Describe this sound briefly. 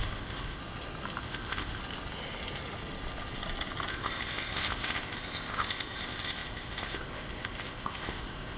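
Bicycle tyres crunching and crackling over a gravel trail as riders pass, with scattered ticks of small stones.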